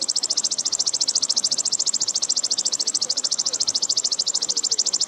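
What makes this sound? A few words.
grasshopper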